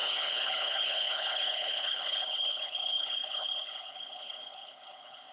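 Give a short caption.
Turin DF64E 64 mm flat-burr coffee grinder's motor whining as it grinds beans.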